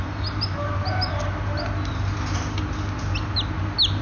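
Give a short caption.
Baby chicks peeping, a steady stream of short, high, down-sliding peeps, with a small broody hen clucking low now and then.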